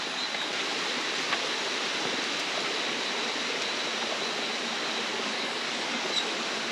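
Steady rushing of a rainforest stream below, an even hiss without breaks, with a thin steady high-pitched whine over it.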